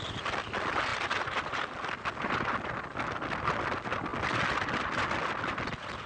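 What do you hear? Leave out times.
Heavy monsoon rain and gusting wind, the wind buffeting the microphone in uneven surges.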